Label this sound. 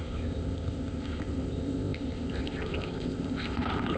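water splash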